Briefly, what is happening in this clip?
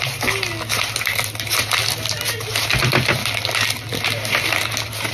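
Crunching and chewing of oven-baked cornstarch chunks.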